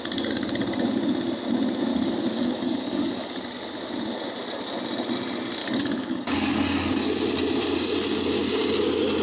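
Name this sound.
plate compactor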